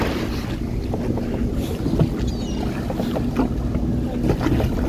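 Boat engine running with a steady low hum, under wind noise on the microphone, with short irregular clicks and knocks scattered through.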